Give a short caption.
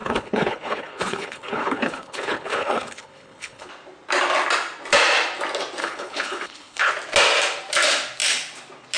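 Ice cubes poured into cut-open plastic drink bottles, rattling and clattering against the plastic. A quick run of small clicks comes first.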